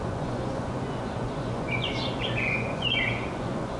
Soundscapes > Urban
exterior deck 20250428 3
Part of my "home ambience journal" pack, documenting an urban location over time under different environmental conditions. See the pack description for more about this location and its sonic characteristics. The ambiance of the rear deck of a house in the Central Hill neighborhood of Somerville, Massachusetts, in the Boston region. Recorded on 2025-04-28 at about 15:50. It was a sunny, clear spring day, temperature 75F / 24C, low humidity. Audible elements:
birds: American Robin (Turdus migratorius), Downy Woodpecker (Dryobates pubescens), possibly House Sparrow (Passer domesticus).
distant traffic from the elevated I-93 highway
wooden windchime
motor vehicles on nearby streets
motors and fans
wind
Recorded with a Sony PCM-D50, with mics in the 120-degree (wide) position, using a windscreen. Processing: 2-octave highpass filter at 80Hz.
ambiance, ambience, massachusetts, boston, spring, field-recording, birds, somerville-ma